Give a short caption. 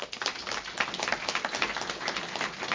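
Audience applauding.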